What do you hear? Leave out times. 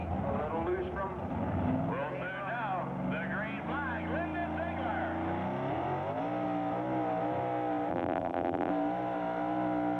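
Modified pulling truck's engine at full throttle.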